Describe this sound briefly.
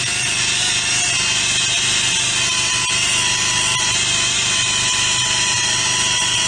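Air-powered belt sander running at a steady whine, its belt grinding into the aluminum of a Volkswagen waterboxer engine case to clearance it for a longer-stroke crankshaft.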